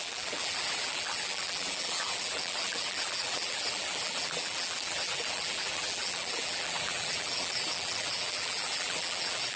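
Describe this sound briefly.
Night insect chorus: a steady high-pitched trill throughout.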